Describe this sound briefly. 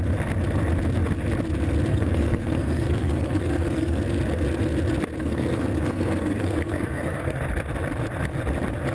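Skateboard wheels rolling over asphalt, a loud, steady rumble heard from a camera on the board itself.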